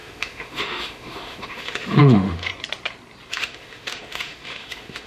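Eating a burger held in a paper wrapper: biting and chewing, with many small crackles and clicks from the wrapper and mouth. About two seconds in there is one short, low voiced sound whose pitch dips and comes back up, the loudest thing here.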